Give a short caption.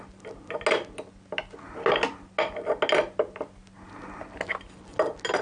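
Small metal tools and fittings clinking, tapping and scraping against the oil burner's metal parts during hand work, in many short, irregular clicks.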